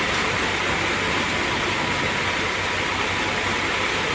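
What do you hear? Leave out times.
Tractor-driven Gill thresher running steadily while threshing pigeon peas: a loud, even rush of machine noise with a constant hum.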